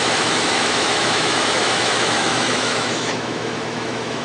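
Milling machine running with an end mill cutting an aluminium test piece: a steady hiss over the machine's hum. The hiss cuts off about three seconds in, leaving the steady hum.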